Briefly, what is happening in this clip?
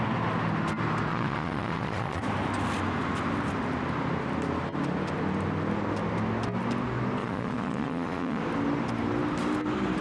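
Small DIY quadcopter's four electric motors and propellers running, a multi-toned whine that rises and falls in pitch as the throttle changes.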